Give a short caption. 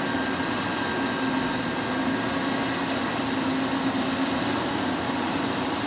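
Caterpillar 330 hydraulic excavator's diesel engine running steadily, with a thin steady whine over its drone.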